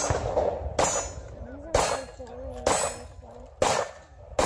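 .45 pistol fired six times at a steady pace of about one shot a second. Each shot is followed by a short metallic ring from the steel targets being hit.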